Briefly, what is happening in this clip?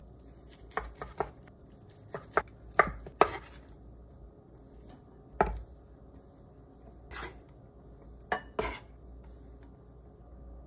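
Chef's knife on a bamboo cutting board.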